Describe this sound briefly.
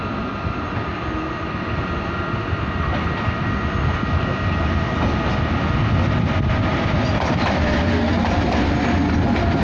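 A short passenger train hauled by a Traxx electric locomotive pulls out and rolls close past, its wheels clicking over rail joints and points, with a faint steady high whine.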